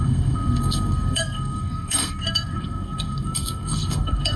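Metal spoon and fork clinking and scraping against a glass bowl of meatball soup broth, in irregular sharp clinks, the loudest about two seconds in. A faint, thin steady tone runs behind from just after the start.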